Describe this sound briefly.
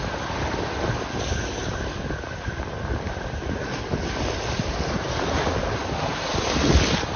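Ocean surf washing and breaking along a rocky shore, with wind rumbling on the microphone.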